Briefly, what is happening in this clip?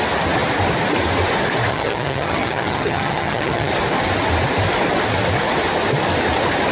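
Steady outdoor rushing noise with an uneven low rumble underneath, with no distinct event standing out.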